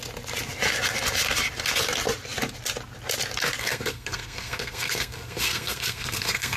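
Paper cash and plastic budget envelopes and binder pages being handled: irregular crinkling and rustling with scattered light clicks.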